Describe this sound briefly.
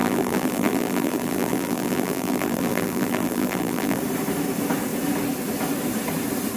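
Centrifugal de-oiling machine spinning a basket of fried snack pieces: a steady motor hum with the food rattling against the drum.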